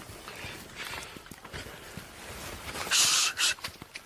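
Rustling and shuffling of people moving about in a forest, with low rumbles of movement near the microphone and a short hissing rustle about three seconds in.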